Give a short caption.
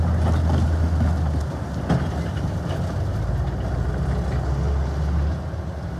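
Heavy diesel earthmoving machinery running steadily.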